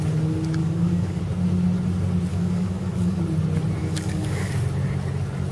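Low, steady engine drone, strengthening soon after the start and easing off near the end, with a sharp click about three and a half seconds in.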